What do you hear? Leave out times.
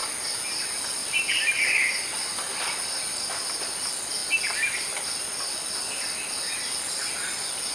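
Natural garden ambience.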